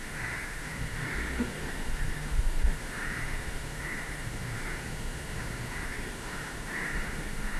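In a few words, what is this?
bird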